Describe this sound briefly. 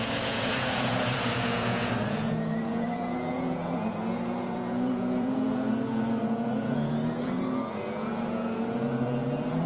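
Classic Mini race cars' small four-cylinder engines running hard as a pack goes by, several engine notes overlapping and repeatedly rising and falling in pitch through revving and gear changes.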